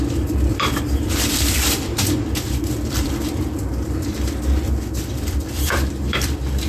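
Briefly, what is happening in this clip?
Rolling pin rolling out dough on plastic wrap over a stone countertop: a steady low rumble with a few sharp knocks and taps.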